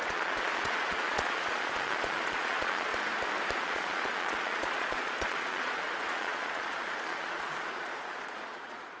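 Congregation applauding steadily, the acclamation that follows the bishop's choosing of the candidates for priesthood; the clapping dies away over the last two seconds.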